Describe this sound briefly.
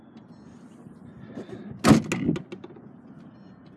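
A 2010 Volkswagen Tiguan's rear liftgate being shut.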